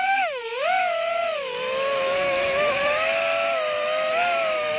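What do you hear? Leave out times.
Emax Tinyhawk 2 micro quadcopter's brushless motors and propellers whining, heard from its own onboard camera. The pitch rises and falls with the throttle.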